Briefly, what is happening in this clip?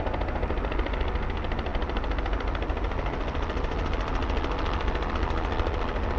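Robinson R44 piston-engine helicopter hovering low: a rapid, steady beating of the rotor blades over the engine's drone.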